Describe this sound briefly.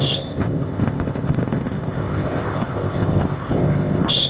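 Wind buffeting the microphone over a motorcycle engine running steadily at road speed.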